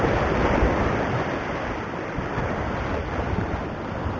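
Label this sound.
ocean waves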